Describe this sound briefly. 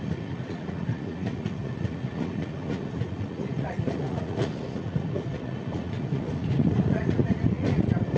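Running noise of a passenger express train heard from its own coach: a continuous rumble of wheels on the rails, with scattered sharp clicks from rail joints.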